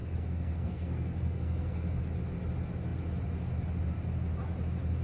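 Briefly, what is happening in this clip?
Steady low rumble of a road vehicle driving at speed on an expressway, heard from inside the cabin: engine and tyre noise.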